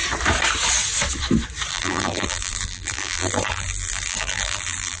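Paper pages of a handmade junk journal being turned and smoothed by hand: soft, irregular rustles and flicks of paper.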